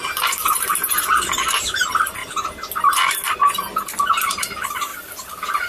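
Metal spoon clinking and scraping as batter is dropped into the nonstick molds of an electric madeleine maker, with scattered light clicks. A continuous high-pitched chirping runs in the background.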